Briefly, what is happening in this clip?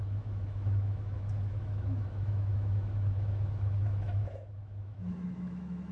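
Steady low hum of a kitchen appliance running beside the stove.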